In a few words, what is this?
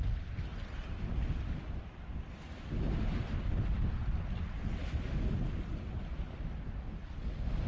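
wind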